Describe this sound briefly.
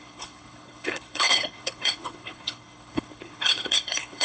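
A person eating gamjatang, Korean pork bone soup: soft chewing and scattered small clicks, with a few louder clinks of utensils on the dishes.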